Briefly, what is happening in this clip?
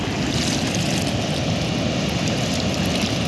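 Steady rushing of water pouring from an open dam spillway gate across the reservoir, with a few light knocks.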